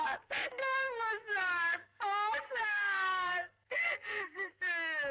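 A woman crying and pleading in a high, wailing voice, in a run of short sobbing cries broken by brief pauses.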